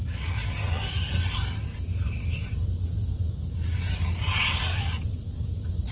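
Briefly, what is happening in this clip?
Sheets of cardstock rustling and scraping as they are handled and slid over a cutting mat, in about seven short bouts, over a steady low hum.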